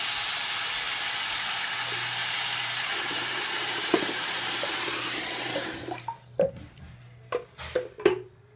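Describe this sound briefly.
Bathroom sink faucet running.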